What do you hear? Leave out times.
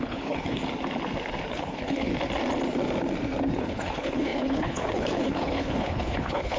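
2018 Rocky Mountain Altitude C50 mountain bike descending a rocky dirt trail: tyres rolling and crunching over loose stones and dust, with scattered clicks and knocks as the bike rattles over bumps.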